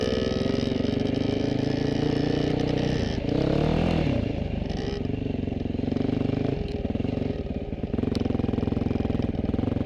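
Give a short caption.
Yamaha RT180 two-stroke trail bike engine, close by, revving up and down as the throttle opens and closes over the trail, with brief drops in power and a few quick rises in pitch.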